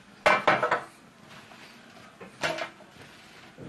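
Metal baking trays clattering as bread cubes are tipped from one tray onto another: a quick cluster of sharp knocks about half a second in, another knock just past the middle and a softer one near the end.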